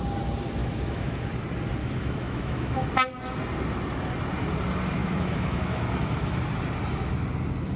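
Farm tractors' diesel engines rumbling steadily as they drive past one after another, with one short horn toot a little over three seconds in.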